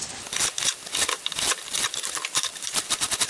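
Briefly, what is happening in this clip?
Chef's knife chopping celery stalks on a cutting board.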